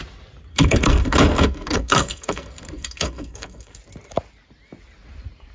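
Keys jangling and a front door being shut and locked: a burst of clattering about half a second in, then a few sharper clicks from the lever handle and lock.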